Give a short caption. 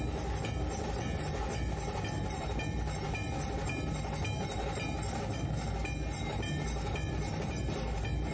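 Dhol tasha ensemble drumming: many large dhol barrel drums beaten with sticks, with tasha drums on top, in a dense, steady, driving rhythm with regular sharp strokes.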